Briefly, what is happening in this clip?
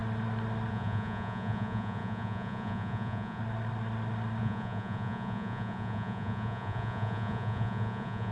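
Comco Ikarus C42B ultralight's engine and propeller droning steadily in level flight, heard from inside the open-sided cockpit with a deep, even hum.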